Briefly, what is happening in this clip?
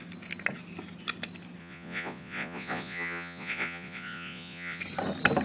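Light clicks and rattles of a small plastic transmitter-module case being handled and worked open to pull out its circuit board, with scattered sharp clicks.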